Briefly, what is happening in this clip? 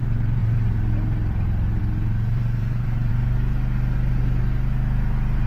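Engine on a fishing boat running steadily with a low, even hum.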